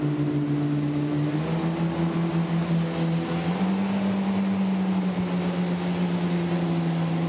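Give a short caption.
Yamaha 242 Limited jet boat's twin engines running under way, with water and wind rushing past.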